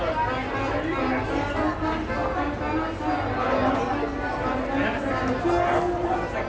Near the Grand Place Bruxelles, Zoom H6